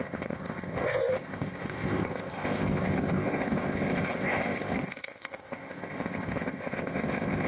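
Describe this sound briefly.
Mountain bike ridden over a wet, muddy, rocky trail, heard from a camera on the bike: a continuous rumble of tyres on mud and stones, with many small knocks and rattles from the bike over the rough ground.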